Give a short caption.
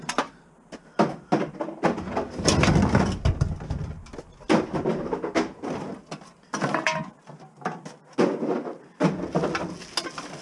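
Empty drink bottles being handled and tipped about, clattering and crackling in irregular bursts.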